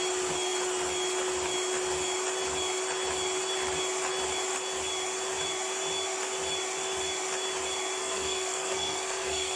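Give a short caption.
Electric hand mixer running steadily, its beaters creaming butter and sugar for a cake in a glass bowl.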